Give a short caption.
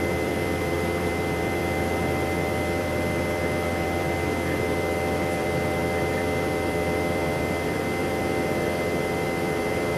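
In-flight cabin noise of a Boeing 717-200, heard from a seat beside its tail-mounted Rolls-Royce BR715 turbofan: a steady jet rush with several steady whining tones over a deep hum, unchanging throughout.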